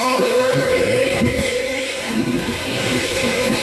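Vacuum cleaner running with a steady whine, its hose sucking up dirt from a flood-soaked car trunk floor, with scattered small knocks and rattles as debris and the nozzle hit.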